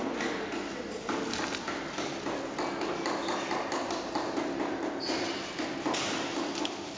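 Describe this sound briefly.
Clear plastic shrink film rustling and crinkling as it is pulled and threaded by hand through the film rollers of an L-bar sealing machine, with scattered knocks and taps throughout.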